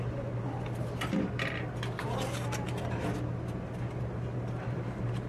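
Hands handling stiff folded paper pieces, with light rustles and small clicks, and one sharp knock a little under one and a half seconds in. A steady low hum runs underneath.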